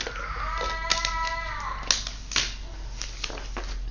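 Handling noises from a plastic water bottle being drunk from and set down: a few sharp clicks and crinkles, the loudest about two seconds in. A short high-pitched voice sound, rising then falling, comes early on, about a quarter second in.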